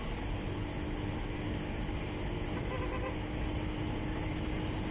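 Motorcycle riding at road speed, heard through an action camera's microphone: heavy wind rumble on the microphone over a steady engine note. A short horn toot sounds about two and a half seconds in.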